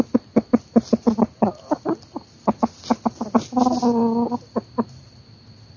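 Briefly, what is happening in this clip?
Chickens clucking close by.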